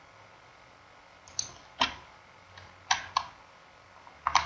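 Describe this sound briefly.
Computer mouse buttons clicking: about a dozen sharp clicks at irregular intervals, some in quick pairs.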